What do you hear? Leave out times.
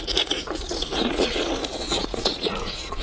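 Close-up eating of braised pork intestines: biting and chewing, with a dense run of quick, irregular clicks and smacks, and gloved hands pulling the pieces apart.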